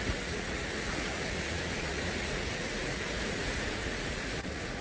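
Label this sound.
water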